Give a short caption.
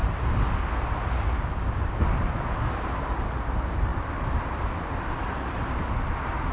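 Steady outdoor background noise: a low rumble with a hiss over it, like distant road traffic mixed with wind on the microphone.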